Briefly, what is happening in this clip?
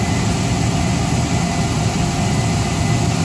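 A 3-in-1 shredder-type plastic film recycling and pelletizing line running.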